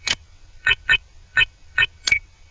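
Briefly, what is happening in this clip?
A quick, irregular run of about fourteen short, sharp clicks from clicking through an interactive course's on-screen buttons and quiz answers.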